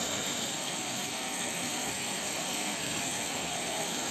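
Water jet from a hose-reel irrigator's rain gun spraying over a field: a steady hiss of spray and falling droplets.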